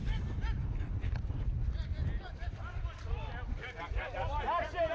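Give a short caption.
Wind rumbling on a body-worn camera's microphone.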